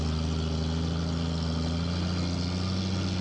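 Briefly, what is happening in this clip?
Off-road vehicle engines running steadily, their pitch rising and falling a little.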